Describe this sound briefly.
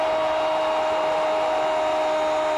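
Spanish football commentator's goal call.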